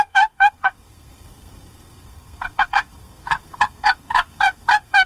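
Turkey yelps: a run of sharp, raspy notes about four a second that stops just under half a second in. A second, longer run of about a dozen notes starts a little before the middle, soft at first and then loud.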